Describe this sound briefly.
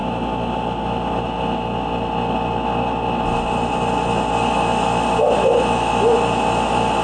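A few faint handling clicks.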